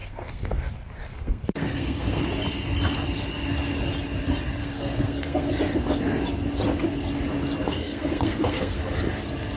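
Farm animal sounds with scattered clicks and knocks. A faint steady hum comes in after a sudden change about one and a half seconds in.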